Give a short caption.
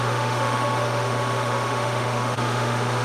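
Metal lathe running under power while a turning tool cuts a metal bar down in diameter: a steady motor and gear hum with the hiss of the cut.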